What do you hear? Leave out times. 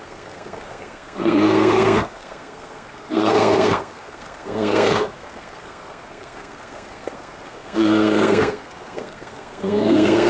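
A bear roaring, about fifteen short roars in quick succession.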